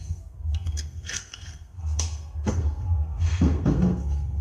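Kitchen handling noises: a run of sharp clicks, taps and crackly rustles, over a steady low hum.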